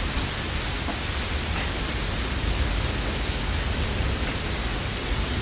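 Rain falling steadily, an even hiss of drops on surfaces.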